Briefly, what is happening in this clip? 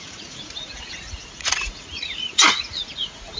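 Several separate clicks of a reflex camera shutter.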